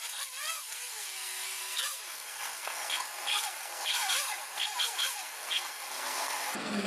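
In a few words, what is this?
string trimmer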